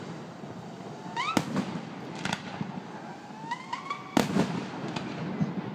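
Fireworks display: aerial shells bursting with two loud bangs about three seconds apart, each just after a rising whistle, over a background of smaller pops and crackle.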